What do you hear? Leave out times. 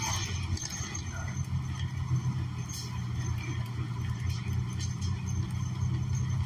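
Cabin sound of a New Flyer XN40 city bus under way, its Cummins Westport L9N natural-gas engine and Allison transmission giving a steady low hum.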